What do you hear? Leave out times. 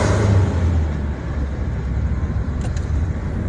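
Steady engine and road rumble heard inside a moving car's cabin.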